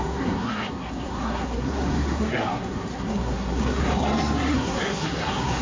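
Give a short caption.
Traffic at a road intersection: an engine hum early on.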